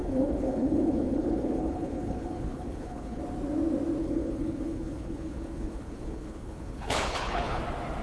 Siracusa, IT, Parco Archeologico - Orecchio di Dionisio
The 'Ear of Dionysius', an ancient artifical cave in Siracusa, Sicily: doves, ambience, siren sounds from the town.
TASCAM DR-2d, internal mics
Siracusa SR, Italy, 20 February